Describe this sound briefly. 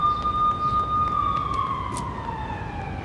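A siren wailing in one slow rise and fall of pitch over constant street noise.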